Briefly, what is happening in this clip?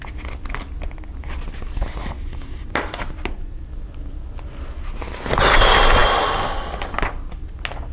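Paper being handled: scattered light rustles and clicks.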